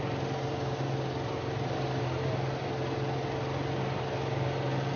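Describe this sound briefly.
John Deere 4075R compact tractor's diesel engine running steadily with a RhinoAg TS10 flex-wing rotary mower turning behind it. It makes a constant low drone with a steady higher hum over it, holding even without being pulled down.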